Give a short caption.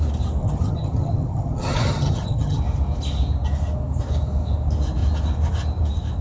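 Paintbrush strokes dabbing and scrubbing wet POR-15 rust-preventive paint onto the bare sheet metal of a Jeep's underbody: irregular scratchy strokes.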